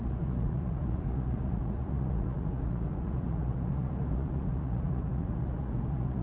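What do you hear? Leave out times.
Lexus RC F Track Edition's 5.0-litre V8 cruising steadily, heard from inside the cabin with tyre and wind noise at motorway speed.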